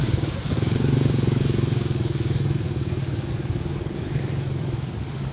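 Small motor scooter engine running close by, coming up strongly about half a second in and fading over the next few seconds as it moves off. Another scooter's engine comes close near the end, over general street traffic.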